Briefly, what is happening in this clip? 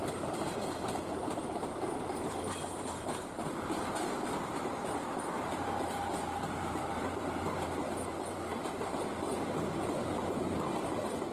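Steam-hauled passenger train of C61 20 steam locomotive, DD51 diesel and five 12-series coaches passing close by, its wheels clicking over the rail joints in a steady clickety-clack.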